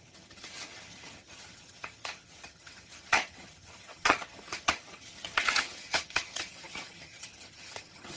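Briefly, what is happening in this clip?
Bubble wrap and foam packing wrap crinkling and rustling in irregular bursts as wrapped crockery is unwrapped by hand.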